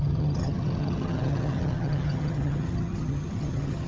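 Road traffic: a motor vehicle's engine humming close by over a steady low rumble.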